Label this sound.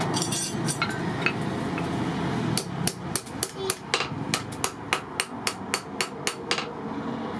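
hammer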